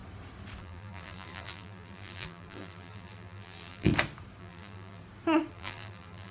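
Rustling and handling of clear plastic project bags, with a single sharp knock about three and a half seconds in and a brief vocal murmur shortly after.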